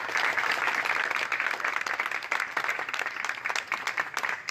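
Crowd applauding: many hands clapping steadily.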